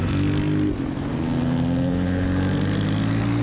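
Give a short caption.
Supermoto motorcycle engine heard from onboard the bike, the pitch climbing with throttle, dropping back at each upshift and falling off when slowing for the corners, again and again as it laps. Wind hiss on the microphone runs under the engine.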